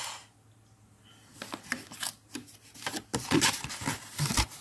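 Rustling and clicking of a card-and-plastic needle packet handled between the fingers close to the microphone, starting about one and a half seconds in and getting busier and louder over the last couple of seconds.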